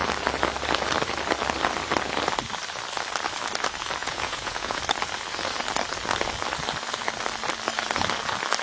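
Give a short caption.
Steady rain pattering down, a dense, even patter of drops through the whole stretch.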